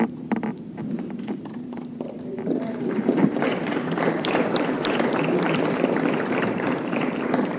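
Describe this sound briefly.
Congregation applauding. A few scattered claps and knocks come first.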